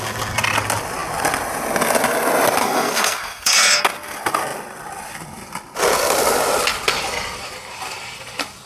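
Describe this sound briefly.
Skateboards rolling over pavement and concrete, with sharp clacks of boards popping and landing.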